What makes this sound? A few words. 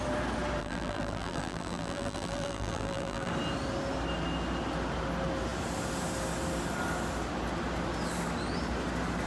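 train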